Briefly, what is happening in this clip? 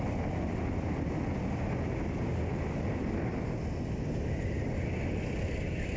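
Onboard sound of a racing kart's small engine running hard at speed.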